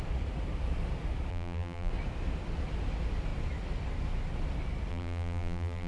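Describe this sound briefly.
Volvo FH truck cruising at motorway speed, heard from inside the cab: a steady low rumble of engine, tyre and road noise.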